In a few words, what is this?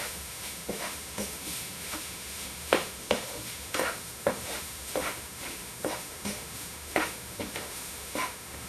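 spatula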